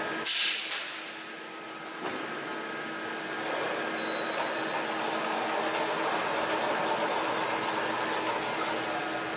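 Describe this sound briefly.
Yaskawa Motoman industrial robot running through a motion cycle: a steady mechanical whine from its servo drives with several held tones.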